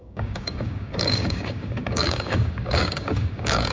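Socket ratchet wrench clicking in repeated short strokes, about once a second, starting about half a second in, as a car battery terminal clamp nut is tightened on a newly installed battery.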